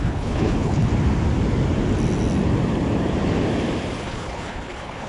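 Ocean surf breaking and whitewater rushing up the beach. The rush swells about half a second in and eases off after about four seconds.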